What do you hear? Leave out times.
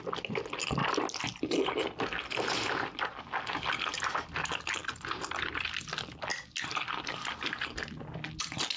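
Close-miked, wet chewing and lip-smacking from eating mala-sauced pig's trotters: a dense, steady run of sticky smacks and clicks.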